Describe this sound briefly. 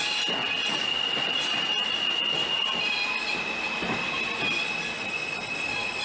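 NYC Subway N train of stainless-steel cars passing close by, wheels squealing on the rails with a high-pitched squeal that shifts pitch in steps, over steady rumble and clicks from the rail joints.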